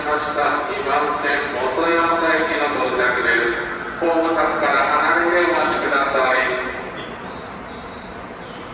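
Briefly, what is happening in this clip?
Toei Shinjuku Line subway train approaching and pulling into an underground platform. Its running noise.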